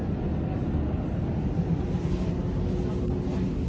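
Steady low mechanical rumble with a constant hum, unbroken throughout.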